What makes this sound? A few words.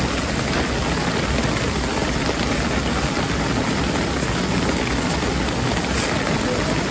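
rain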